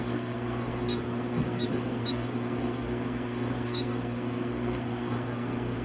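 Futaba 14SG radio transmitter beeping as its touch dial and keys are worked: about five short, high beeps at uneven intervals, each confirming a scroll step or key press while moving through the menu into the telemetry screen. A steady low hum runs underneath.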